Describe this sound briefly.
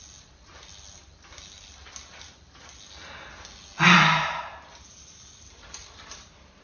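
Toy butterfly's wing mechanism whirring and rattling faintly as it flaps.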